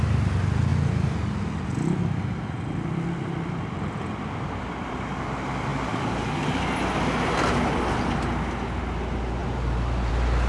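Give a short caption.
Heavy diesel trucks driving past on a road.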